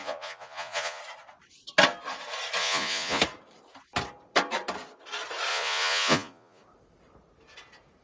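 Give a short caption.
Metal parts of a portable folding tent wood stove being handled and fitted together.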